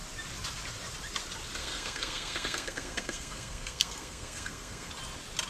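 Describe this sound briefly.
Outdoor ambience: a steady low rumble with scattered light clicks and taps.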